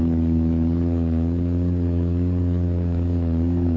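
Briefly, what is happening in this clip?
Quad bike (ATV) engine running steadily at low road speed, its pitch wavering a little with the throttle over the rough track.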